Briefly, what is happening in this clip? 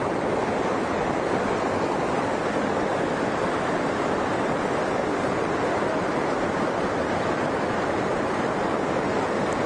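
A shallow river rushing over rocks and boulders, a steady, unbroken water noise.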